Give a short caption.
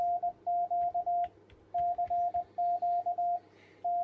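Morse code (CW) sent as a single keyed tone, a string of short and long beeps grouped into letters with brief gaps between them, over a faint low hum.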